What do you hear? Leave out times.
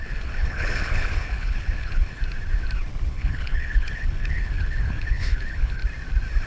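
Spinning reel cranked steadily to reel in a hooked fish, its gears whirring.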